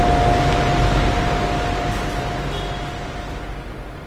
Avenue Fonsny, Sint-Gillis, Belgique - Gare Bruxelles Midi
Bruxelles
Gare Bruxelles Midi
Ambiance
Région de Bruxelles-Capitale - Brussels Hoofdstedelijk Gewest, België / Belgique / Belgien